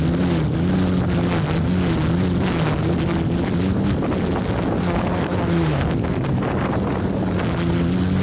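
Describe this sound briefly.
Multirotor drone's motors and propellers whining steadily, heard from its own onboard camera, with the pitch wavering up and down as the flight controller keeps changing motor speeds to hold position in gusty wind. Wind buffets the microphone.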